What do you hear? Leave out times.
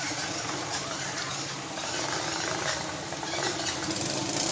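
Small motorbike and scooter engines running and revving, with water splashing as they are pushed and ridden through floodwater.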